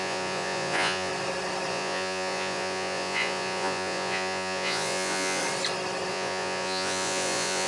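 Cordless drill run in three short bursts of about a second each, spinning up with a rising whine as it drills into a pine board. A few light knocks of wood being handled come earlier, over a steady low hum.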